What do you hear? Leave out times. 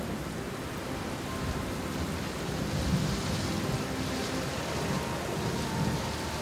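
Thunder rumbling over steady rain.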